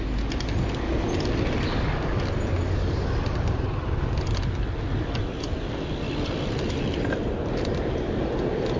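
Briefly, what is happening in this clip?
Road traffic heard from a moving bicycle: motor vehicles running and passing.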